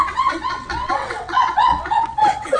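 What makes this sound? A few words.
laughter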